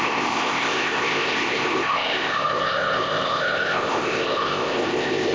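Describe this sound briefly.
Passenger coaches of a State Railway of Thailand train rolling past close by, wheels running over the rails in a steady loud rumble.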